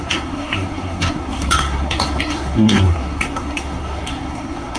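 Light, scattered clinks of spoons and chopsticks against a frying pan and small bowls during a meal, two or three faint taps a second. A brief low hum of a voice about three seconds in.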